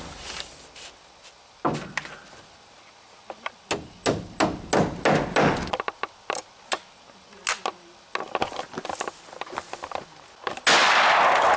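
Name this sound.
shotgun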